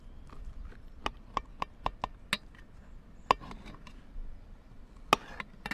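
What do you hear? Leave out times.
Knife and fork cutting fried liver on an enamel plate: a quick run of about six sharp clicks of cutlery against the plate.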